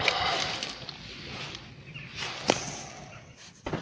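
Rustling handling noise as the person filming moves about over the test leads and clamp meter, with one sharp click about two and a half seconds in.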